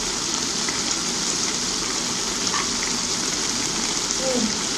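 Grated carrots for gajar ka halwa sizzling steadily in an aluminium pot on the stove, the milk cooked off so the mixture has begun to fry.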